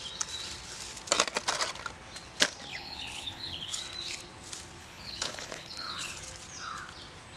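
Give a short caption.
Dry tamarind pods and dry leaves crackling and rustling in irregular snaps as they are picked up off the ground by hand and piled into a dry leaf, with birds chirping in the background.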